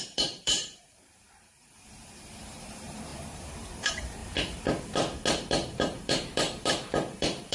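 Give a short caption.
Hammer blows on a valve jammed in a motorcycle's aluminium cylinder head, to drive it out.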